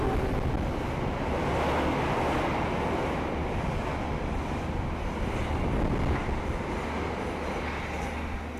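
Express passenger train's coaches passing at speed on the adjacent track: a steady, loud rush of steel wheels on rail and moving air. It fades over the last few seconds.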